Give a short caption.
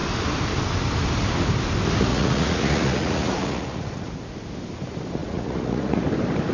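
Sea surf washing onto a sandy beach, with wind buffeting the microphone.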